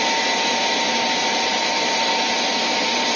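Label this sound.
machine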